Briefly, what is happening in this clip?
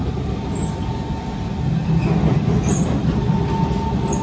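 Kawasaki C151 metro train running, heard inside the car: a steady rumble of wheels on the track with a thin steady whine that comes and goes.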